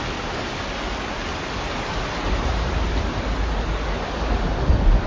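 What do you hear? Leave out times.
Wind blowing outdoors and buffeting the microphone.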